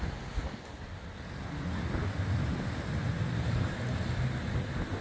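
Storm wind buffeting the phone's microphone, a low irregular rumble that swells from about one and a half seconds in, over a steady hiss of rain and wet-road traffic.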